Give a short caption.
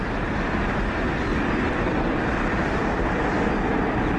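Loud, steady jet engine noise from an aircraft at close range.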